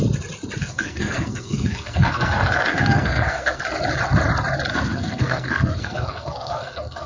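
Water churned up by a Flytec RC bait boat's propellers as it drives off: a splashing, bubbling wash that starts about two and a half seconds in and keeps going. An uneven low rumble lies underneath.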